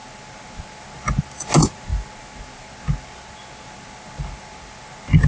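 Scattered clicks and taps of a computer mouse and keyboard, about seven in all, the sharpest and loudest a little under one and a half seconds in.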